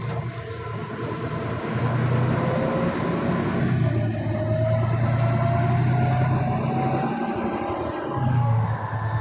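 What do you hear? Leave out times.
Volvo B9TL double-decker bus heard from the lower deck while under way: the six-cylinder diesel engine runs with a strong low drone, and a whine climbs steadily in pitch as the bus gathers speed. The engine drone drops away briefly a few times.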